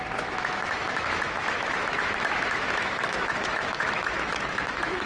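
Crowd applauding, a dense run of sharp individual claps over a steady wash of clapping.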